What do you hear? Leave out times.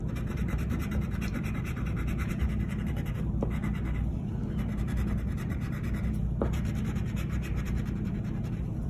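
Wax crayon scratching on paper in quick back-and-forth colouring strokes, faint.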